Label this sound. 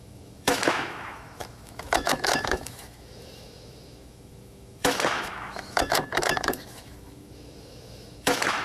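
rifle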